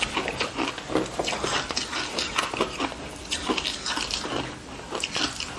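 Close-up crunching of matcha-powdered ice being bitten and chewed: rapid, irregular crunches, overlapping from more than one eater.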